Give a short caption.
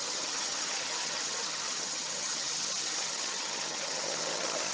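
Twin Huey (Bell 212) helicopter's twin turboshaft engines and rotors running through lift-off and a low hover: a steady high turbine whine over the rotor noise, with many steady engine tones beneath.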